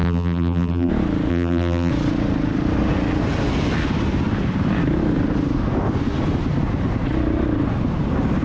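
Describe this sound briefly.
Off-road motorcycle engine heard from the rider's helmet camera, revving up and down in short bursts over a slow, rutted trail.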